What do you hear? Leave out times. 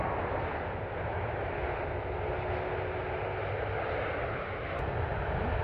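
Rolls-Royce Trent XWB turbofans of an Airbus A350: the steady jet noise of an A350 landing and touching down.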